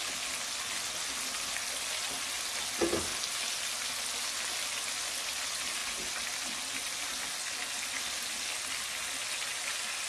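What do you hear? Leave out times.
Breaded bluegill fillets frying in a skillet of hot oil.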